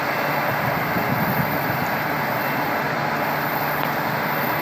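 Steady rumble of distant vehicles, with one sharp click about four seconds in.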